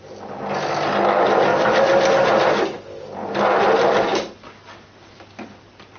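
Electric sewing machine stitching fabric in two runs: a longer one of about two and a half seconds that picks up speed at the start, then a brief run of about a second.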